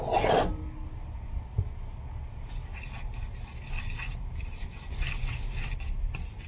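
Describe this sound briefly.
Fork mixing eggs into flour in a stainless steel saucepan for dumpling dough.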